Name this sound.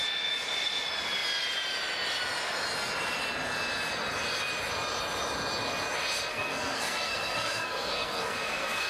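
jet engine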